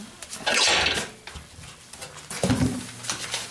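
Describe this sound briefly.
Milwaukee M18 Fuel Sawzall reciprocating saw with a metal-cutting blade cutting through thick sheet metal held in a bench vise.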